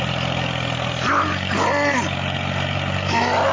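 Steady low engine-like drone of the toy mini tractor pulling its plough through sand; the drone's pitch shifts slightly a little over half a second in.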